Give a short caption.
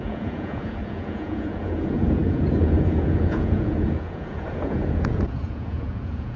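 Low rumble of a moving passenger train, heard from inside the carriage.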